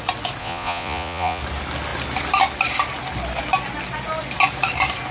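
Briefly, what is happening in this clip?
Metal spoon scraping thick condensed cream of mushroom soup out of a tin can, with a series of sharp metallic clinks of spoon against can.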